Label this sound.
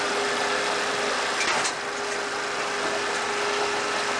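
post box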